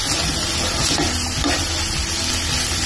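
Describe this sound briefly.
Radish greens and chickpeas sizzling in oil in a nonstick skillet while being stirred with a spatula, with a few sharp scrapes and knocks of the spatula against the pan over a steady sizzle.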